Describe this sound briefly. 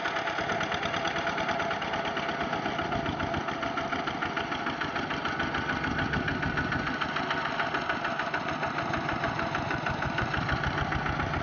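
Kubota RT120 single-cylinder diesel engine of a walk-behind power tiller running steadily under load as its cage wheels work through a flooded paddy, with rapid even firing pulses.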